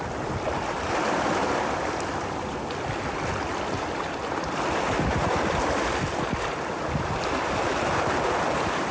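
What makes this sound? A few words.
waves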